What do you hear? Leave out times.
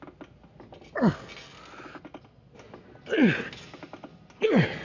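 A man grunting with the effort of each rep of a weight-machine set.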